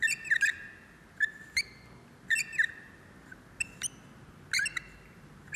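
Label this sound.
chirps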